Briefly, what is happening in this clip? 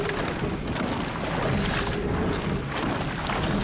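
Rowing quad scull at a high stroke rate.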